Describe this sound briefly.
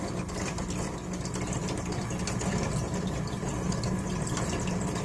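Aquarium filter running.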